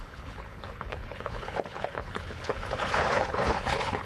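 Tyres of a Toyota RAV4 crunching and crackling slowly over loose gravel and rocks on a dirt trail, growing denser and louder about three seconds in as the SUV comes closer. Under it, its V6 engine runs with a low, steady hum.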